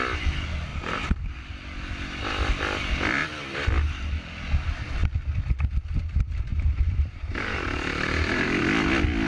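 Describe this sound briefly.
Motocross dirt bike engine at full race pace, revving up in rising sweeps and dropping off again and again as the rider accelerates, shifts and backs off for corners.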